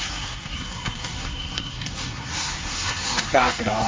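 Steady low rumble with a few light clicks, and a person speaking briefly near the end.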